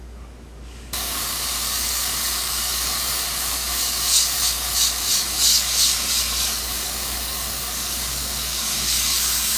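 Airbrush spraying paint: a steady hiss of compressed air that starts suddenly about half a second in and cuts off near the end. In the middle, the spray swells and dips several times in quick succession as the trigger is worked.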